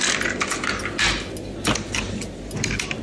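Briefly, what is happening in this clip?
Irregular light clicks and taps from handling a 1:24 scale diecast model car.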